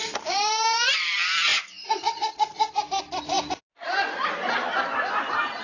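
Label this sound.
laughter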